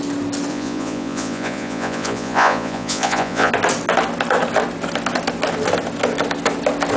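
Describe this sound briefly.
Kittens at play.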